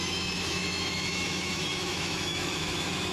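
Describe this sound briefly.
Tata Hitachi EX130 excavator's diesel engine running steadily while the machine digs and swings.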